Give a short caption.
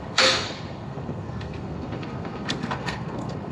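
Metal hand tools clicking and clinking on a riding mower's engine as it is being taken apart.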